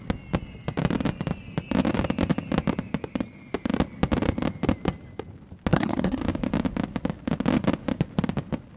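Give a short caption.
Rapid-fire starmine barrage of aerial firework shells launching and bursting in quick succession: a dense run of booms and cracks over a rolling rumble, with several falling whistles through the first two-thirds.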